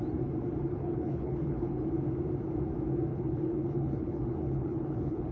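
Steady cabin drone of a Boeing 737 MAX, engine and airflow noise heard from inside the passenger cabin. It runs as an even hum with two steady tones and does not rise or fall.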